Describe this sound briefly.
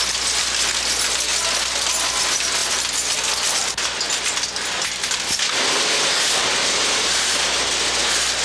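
Dense mechanical clatter of printing machinery, a rapid run of fine clicks and rattles.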